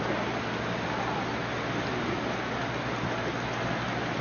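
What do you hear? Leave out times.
Rain falling steadily: an even hiss with scattered faint ticks of drops.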